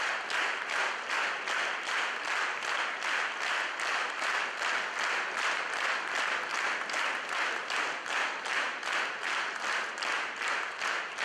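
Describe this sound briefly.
Concert hall audience clapping in unison.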